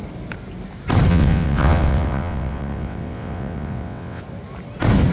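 Aerial firework shells bursting overhead: three loud bangs, two close together about a second in and one near the end, each trailing off in a short echo.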